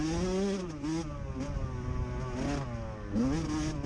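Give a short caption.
Motocross dirt bike engine revving, the pitch rising and falling over and over as the rider works the throttle and gears.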